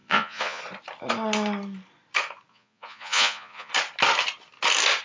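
Hard plastic clicks and clacks from a Nerf Zombie Strike Slingfire blaster and its dart clip being worked by hand, with two short scraping rasps in the second half. A few muttered words come in the first two seconds.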